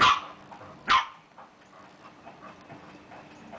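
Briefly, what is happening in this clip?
Border collie puppy barking.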